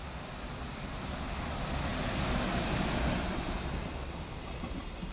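EH500 electric locomotive hauling a container freight train through a station: a rushing rumble of wheels on rails that swells to its loudest about two and a half seconds in as the locomotive and first container wagons pass close, then eases off.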